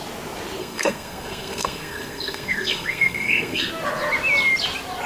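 Birds chirping with short rising and falling calls, over a few sharp taps of a knife on a wooden cutting board, the loudest about half a second in.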